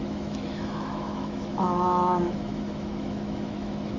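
Steady low electrical hum on a headset microphone line. About two seconds in comes a short, level tone of several pitches that lasts under a second.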